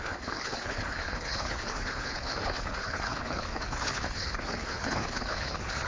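Mountain bike descending a rocky trail at speed: steady wind buffeting the camera microphone, over a constant clatter of tyres, chain and frame rattling across rough ground.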